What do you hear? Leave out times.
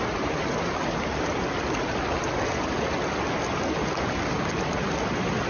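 Steady flowing water of a stream, with a few faint clicks here and there.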